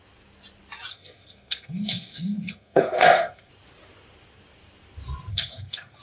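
Several light clicks and clinks, then a sharp knock about three seconds in that is the loudest sound, and a few duller thumps near the end.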